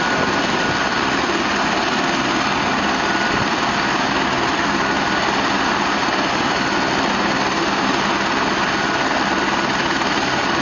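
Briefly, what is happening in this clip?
Eurocopter AS350 Écureuil helicopter running on the ground with its rotor turning: a steady, loud rush of rotor and turbine noise with a thin, high turbine whine over it.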